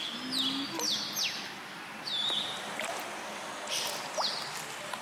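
A bird calling faintly: a series of short, high chirps, each sliding downward in pitch, repeated every half second or so.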